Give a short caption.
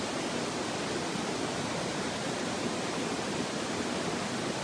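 Steady, even rushing noise with no tones, rhythm or breaks.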